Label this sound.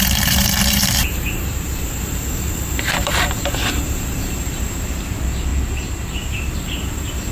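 water tap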